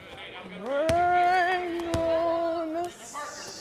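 A woman's close-miked voice sings one long wordless note. It slides up about a second in and is held steady for about two seconds. Two sharp knocks sound under it, and a brief hiss follows near the end.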